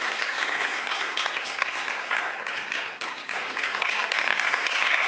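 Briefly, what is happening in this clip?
Audience applauding: a steady wash of many hands clapping.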